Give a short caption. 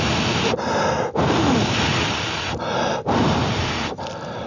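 Someone blowing hard and steadily over a bowl of hot ramen noodles to cool them, in four long breaths with short pauses between.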